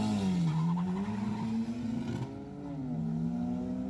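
A car engine running, its pitch falling and rising a few times as the revs change.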